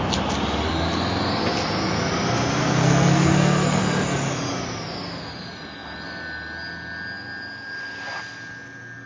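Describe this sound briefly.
City bus and street traffic noise.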